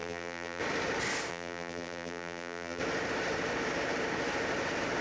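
Powder coating line machinery running with a steady, loud hum and a constant tone, with a short burst of hiss about a second in.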